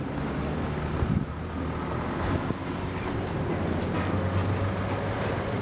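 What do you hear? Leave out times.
Diesel locomotive engine running with a steady low drone.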